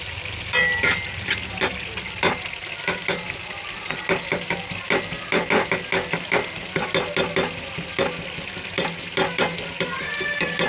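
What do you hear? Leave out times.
Spiced tomato masala frying in a pan with a steady sizzle.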